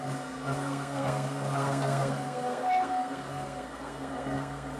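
Motor-driven metal-cutting circular saw cutting through steel plate: a steady motor hum under the rasp of the blade in the steel, which swells in the middle, with a sharp click about three seconds in.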